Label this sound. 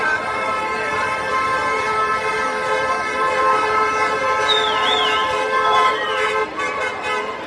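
car horn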